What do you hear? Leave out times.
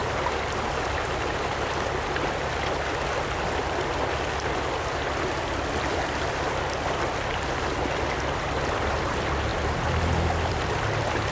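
Shallow rocky trout stream flowing steadily over riffles and pocket water, a constant even wash of water noise.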